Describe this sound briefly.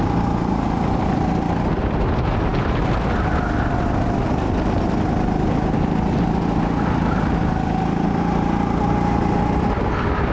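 Go-kart engine heard from the driver's seat under way, its pitch rising and falling as the kart accelerates and slows through the track's corners.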